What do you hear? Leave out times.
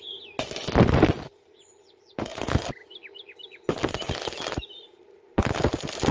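Stick electrode arc welding on thin square steel tube.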